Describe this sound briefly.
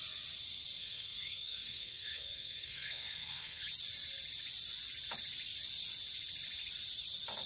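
Insects chirring steadily.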